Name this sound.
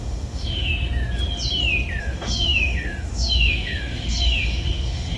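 bird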